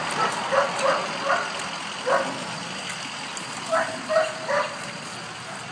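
Dog barking: four short barks, a pause of about a second and a half, then three more in quick succession.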